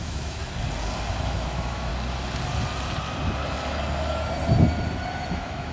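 Mercedes-Benz Citaro G articulated bus with a compressed-natural-gas engine driving away into the distance, a steady low engine rumble with a faint whine. A short thump about four and a half seconds in.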